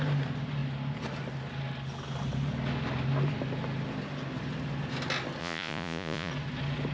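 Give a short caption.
Toyota FJ Cruiser's 4.0-litre V6 running at low revs as it crawls over snow-covered boulders.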